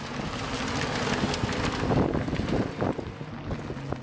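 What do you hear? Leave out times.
Supercar engines driving past, with wind buffeting the microphone.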